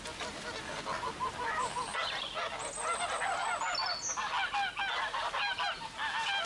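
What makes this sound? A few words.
goose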